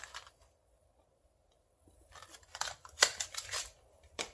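A carbon brush packet being opened and emptied by gloved hands: the cardboard and plastic packaging crackles and rustles in short bursts. There is a brief burst at the start, a denser run of crisp crackles from about two to four seconds in, and two sharp clicks near the end.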